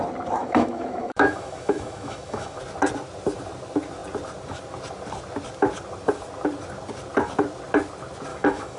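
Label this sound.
spatula stirring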